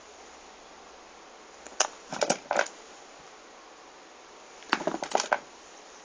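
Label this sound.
erasers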